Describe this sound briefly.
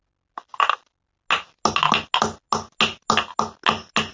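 Stone pestle pounding black peppercorns in a small stone mortar, crushing them coarsely.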